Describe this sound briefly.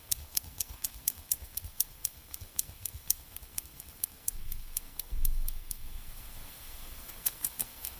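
Barber's hair-cutting shears snipped open and shut close to a microphone.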